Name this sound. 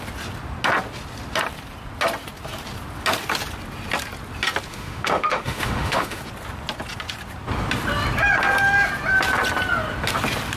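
rooster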